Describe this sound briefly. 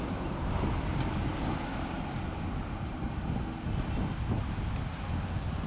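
Busy city street traffic: a steady, continuous mix of vehicle engines running and passing.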